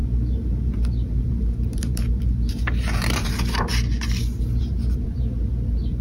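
Paper pages of a printed instruction manual being turned and handled: a rustling stretch with a few crisp clicks in the middle, over a low steady hum.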